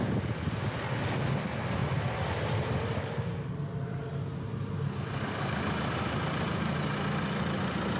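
Mini camper van driving: steady engine and road noise, heard with the window open.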